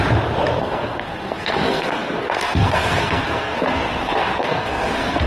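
Ice hockey play around the net: skates scraping on the ice, with sharp clacks of sticks and puck throughout and a few dull thumps.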